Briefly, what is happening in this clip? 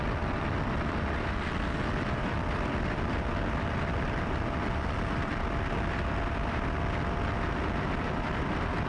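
2023 Yamaha R1's crossplane inline-four running steadily at highway cruising speed under a heavy rush of wind noise on the mic.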